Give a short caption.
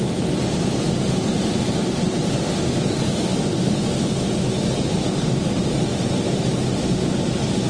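Steady drone of an aeroplane's engine in flight, heard from on board.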